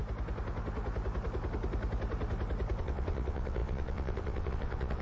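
Helicopter rotor chop: a steady, rapid pulsing beat over a low drone, cutting off suddenly near the end.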